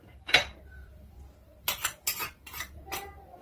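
Metal spoon clinking against a small glass dish as salt is tipped and scraped out onto flour: one sharp click about half a second in, then a quick run of about five clinks in the second half.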